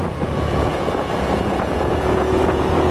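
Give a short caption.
Wind buffeting the microphone of a moving motorcycle, over steady engine and road noise.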